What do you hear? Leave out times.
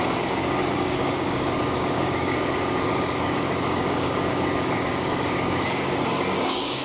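Straight-piped 12.7-litre Detroit Diesel Series 60 inline-six in a 1996 Freightliner starting from cold.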